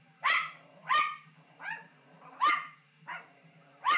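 Apricot poodle barking: six short, sharp barks at a steady pace of a little under one a second, four loud and two softer.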